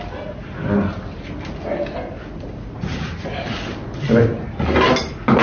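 Gloved hands working the soil and roots of a golden cypress's root ball: intermittent rustling and scraping, with some low muttering near the end.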